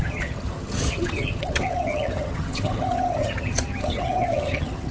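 Birds calling: a low cooing note repeated about five times, each held for about half a second, with higher chirps over it.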